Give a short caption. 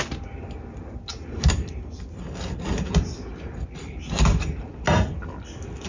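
Kitchen knife clicking and knocking against a wooden cutting board as a fish is cleaned and cut up: scattered irregular taps.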